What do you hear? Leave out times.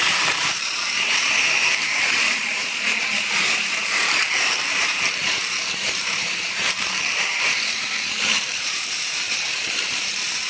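A few light clicks as the homemade sandpaper flap wheel is handled on the drill.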